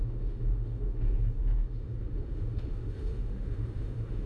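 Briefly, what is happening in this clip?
Bicycle riding along a rough asphalt lane, heard from a GoPro mounted on it: a steady low rumble of wind on the microphone and tyres on the road, with a few short clicks.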